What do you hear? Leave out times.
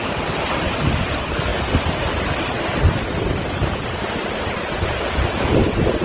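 Steady rush of floodwater flowing over the ford, with wind buffeting the microphone in irregular gusts.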